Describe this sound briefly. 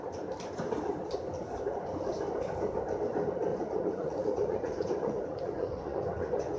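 Metra bilevel commuter car rolling at speed, a steady rumble of wheels on rail with faint ticks.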